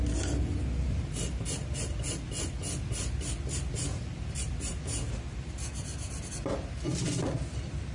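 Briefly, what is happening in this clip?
A pencil scratches on a jackfruit-wood handle blank.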